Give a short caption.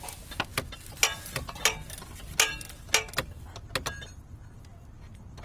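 Hand tools working on the car's underside.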